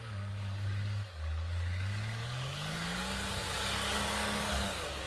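4x4 off-road vehicle's engine revving hard: a quick rev at the start, a short dip, then a slower climb in pitch held high for a few seconds before it drops off about four and a half seconds in. A rushing hiss builds underneath during the long rev.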